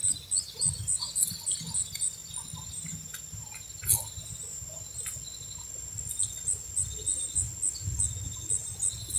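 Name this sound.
insect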